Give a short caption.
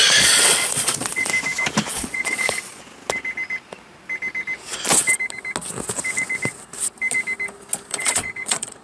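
The car's warning chime beeps in short repeated tones among a few clicks.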